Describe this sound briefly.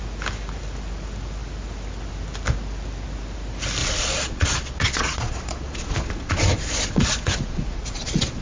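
Paper rustling and crinkling close by as hands handle paper scraps and press them onto a journal page.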